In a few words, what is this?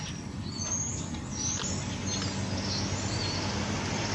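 birds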